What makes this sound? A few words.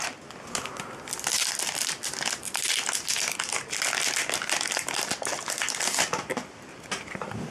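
booster pack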